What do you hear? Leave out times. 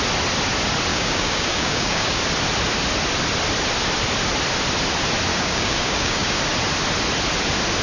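Loud, steady static hiss that fills the recording, even and unchanging throughout, with no singing or voice to be heard.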